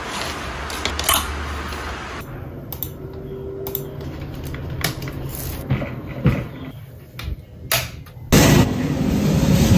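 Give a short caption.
A metal spoon stirring and clinking in a glass mixing bowl.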